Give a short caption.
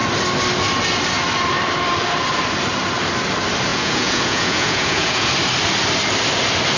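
Double-stack container freight train rolling past close by.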